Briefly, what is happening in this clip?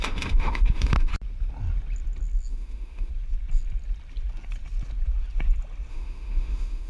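Noise aboard a small boat at sea.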